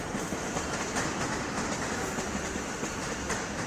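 A seven-car High Capacity Metro Train (HCMT) electric suburban train rolling into the platform, with a steady running noise. Its wheels click irregularly over the rail joints and pointwork.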